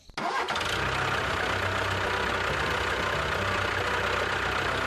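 A motor or engine starts abruptly about half a second in and then runs steadily with a low hum.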